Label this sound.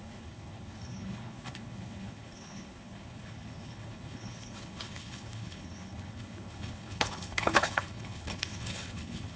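dry leaves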